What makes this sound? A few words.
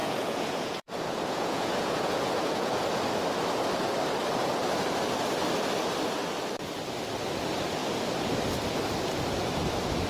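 waterfall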